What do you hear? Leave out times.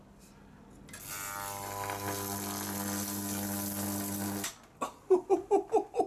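Jacob's ladder driven by a microwave-oven transformer, its high-voltage arc between two upright wires giving a loud mains buzz with a hissing crackle, in three runs.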